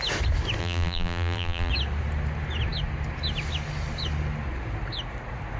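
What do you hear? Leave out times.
Young chicks peeping.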